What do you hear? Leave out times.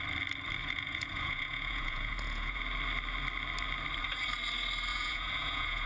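Timberjack 201 log skidder's engine running steadily as the machine drives, heard close to its vertical exhaust stack.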